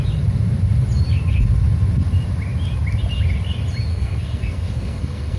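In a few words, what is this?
bird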